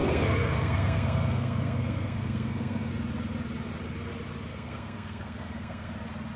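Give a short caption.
A motor vehicle passing by.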